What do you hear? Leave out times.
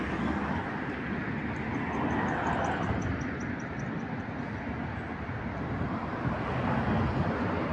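City street traffic: cars passing on the road as a steady rushing noise that swells and fades.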